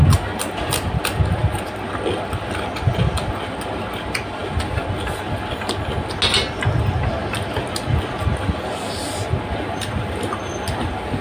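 Close-miked eating sounds: wet chewing and mouth clicks while eating chicken feet and gizzard curry with rice, with fingers squishing and mixing rice and curry on a metal plate. A sharper click stands out about six and a half seconds in.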